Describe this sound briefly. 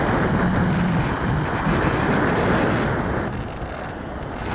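Wind rushing over the onboard camera of a radio-controlled model airplane in flight.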